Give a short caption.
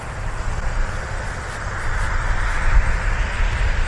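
Wind rumbling on the microphone.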